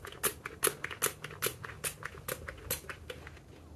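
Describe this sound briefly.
Finger-pump spray bottle spritzing oil onto a guitar fingerboard.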